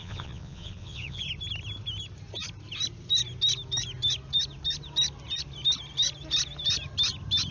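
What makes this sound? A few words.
duckling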